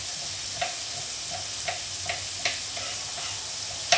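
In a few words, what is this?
knife chopping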